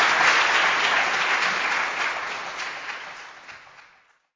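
Audience applauding, the clapping fading away and stopping about four seconds in.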